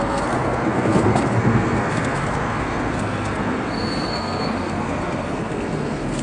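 City road traffic, with a vehicle passing that swells about a second in, over the light clicking and rattling of a wheelchair rolling along a paved sidewalk. A brief high tone sounds about three and a half seconds in.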